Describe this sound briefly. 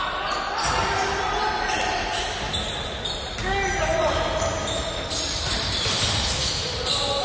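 A basketball game on a hardwood court in a large gym: the ball bouncing repeatedly on the floor, with players' shouts echoing through the hall.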